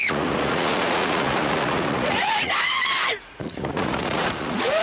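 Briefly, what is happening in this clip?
Riders on a reverse-bungee slingshot ride screaming as they are flung into the air, with wind rushing over the on-board microphone.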